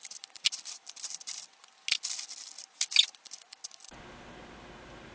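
Plastic lipstick tubes and gloss cases clicking and clattering against each other as they are handled and sorted into a wicker basket: a quick, irregular run of sharp clicks that stops abruptly about three and a half seconds in, leaving faint room tone.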